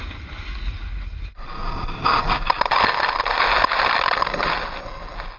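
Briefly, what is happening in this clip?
Snowboard riding heard through a helmet camera: wind rushing over the microphone and the board running on snow.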